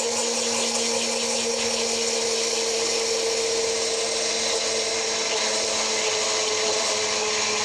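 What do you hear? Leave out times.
Electric blender motor running steadily, whirring through eggs, vinegar and a thin stream of oil in its glass jar.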